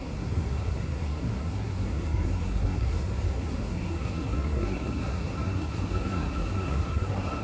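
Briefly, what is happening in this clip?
Metro carriage at a platform.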